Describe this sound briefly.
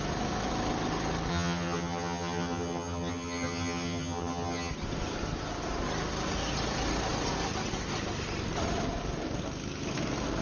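Go-kart engine running hard, heard close from the driver's seat, its note climbing several times and dropping back as the kart speeds up on the straights and slows for the corners.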